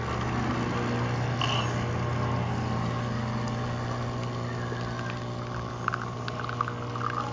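Nespresso capsule machine brewing an espresso: its pump hums steadily while coffee streams into a glass, with a short hiss about one and a half seconds in and crackly spattering from about five and a half seconds in.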